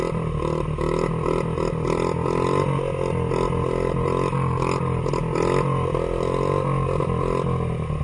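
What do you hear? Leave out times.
Dirt bike engine running steadily as the bike cruises along a road, heard from the rider's position on the bike.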